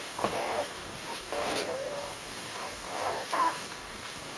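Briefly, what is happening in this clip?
Eight-day-old Rhodesian Ridgeback puppies whimpering and squeaking while they nurse. The calls are short, high and wavering, and come one after another all through.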